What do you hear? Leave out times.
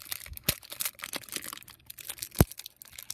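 Foil Magic: The Gathering booster pack wrapper being torn open and crinkled by hand, a dense crackling with sharp ticks.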